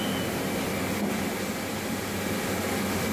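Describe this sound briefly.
Niigata HN63D horizontal machining center running: a steady mechanical hum with a thin high whine and a few light clicks as the spindle head moves.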